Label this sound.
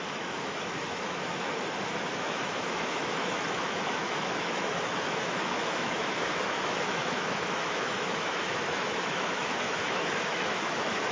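water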